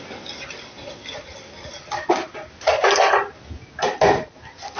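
A few scattered rustles and light knocks of handling and movement close to the microphone, starting about two seconds in, after a quiet start.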